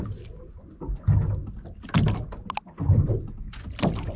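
A series of dull thumps and knocks, about five of them roughly a second apart.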